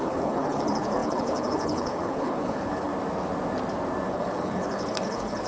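Steady outdoor background noise with a high, quick chirping trill heard twice, once for about a second and a half near the start and again near the end.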